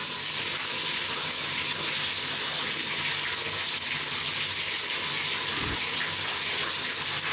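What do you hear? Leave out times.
Bathtub filling from the tap: water pouring from the spout into the tub in a steady rush.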